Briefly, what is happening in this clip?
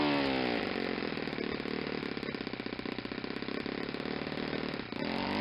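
Saito 50 single-cylinder four-stroke glow engine turning a propeller on a test stand.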